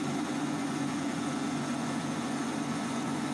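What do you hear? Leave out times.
Hotpoint NSWM 843C front-loading washing machine with an inverter motor, spinning its drum steadily on the final spin at 1200 rpm. It makes a constant, even hum and rush with no change in speed.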